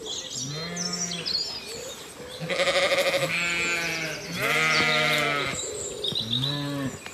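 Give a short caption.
A flock of Zwartbles ewes and lambs bleating.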